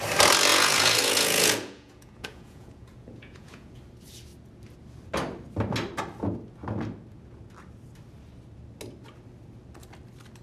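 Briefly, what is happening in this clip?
Heavy thumps and knocks as the washer's tub weights are set in place.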